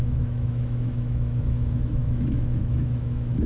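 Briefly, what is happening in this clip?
A steady low hum runs throughout.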